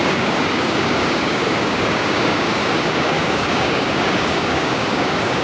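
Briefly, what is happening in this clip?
Ocean surf breaking against a rocky shore, heard as a steady, even rush of noise with no single wave standing out.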